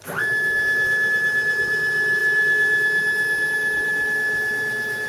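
Stepper motor driving the CNC mill's table along its ball screw: a steady high whine that glides quickly up in pitch as the move starts, about a third of half a second in, then holds level.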